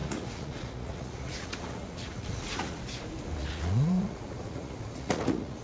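Steady background noise of a large practice hall, with scattered faint rustles and light knocks from people moving, and a short rising hum about three and a half seconds in.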